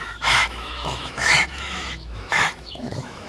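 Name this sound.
dog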